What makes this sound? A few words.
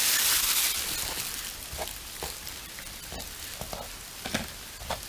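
rabbit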